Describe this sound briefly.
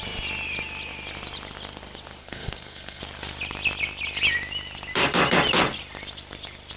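Knocking on a glass-paned front door: a quick run of four knocks, a single knock.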